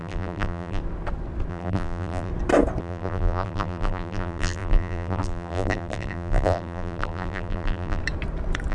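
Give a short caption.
Close-miked eating: chewing and slurping thick strips of food in chili oil, with many short clicks of chopsticks and mouth sounds.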